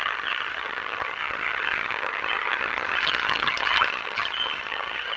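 Eurasian coot chicks begging with short, thin high peeps over a steady watery hiss, with some splashing from the feeding adults around the middle.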